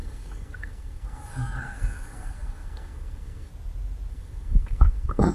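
Low, steady room rumble in a pause, with a short nasal or throat sound from a reclining person about four and a half seconds in.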